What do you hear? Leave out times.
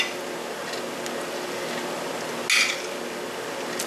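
Metal kitchen tongs clinking against a glass baking dish and a stainless steel skillet as pieces of chicken are moved into the sauce.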